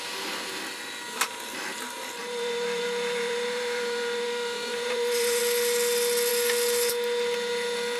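A benchtop drill press comes on about two and a half seconds in and runs with a steady hum. The bit drills into a wooden handle block, giving a stretch of hiss in the middle. A single click comes just before the motor starts.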